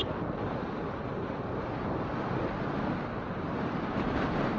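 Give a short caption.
Steady wind buffeting the microphone and road noise from a moving motorcycle, loud and unbroken.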